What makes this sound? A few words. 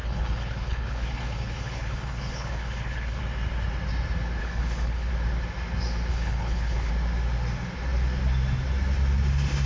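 diesel train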